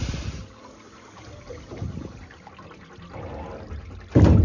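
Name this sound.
hose sprayer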